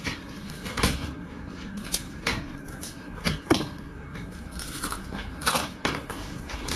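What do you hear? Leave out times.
A person chewing a mouthful of rice and fish eaten by hand, close to the microphone.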